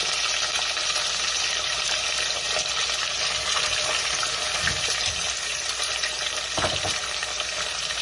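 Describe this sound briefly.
Salmon pieces frying in hot oil in a nonstick pot.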